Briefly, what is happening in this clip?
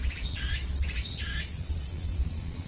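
A cicada singing.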